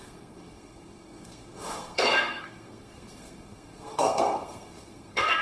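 A pair of 20 kg kettlebells clanking together during long-cycle reps: two ringing metallic clanks about three seconds apart, each with a shorter, duller knock or rush of noise just before it.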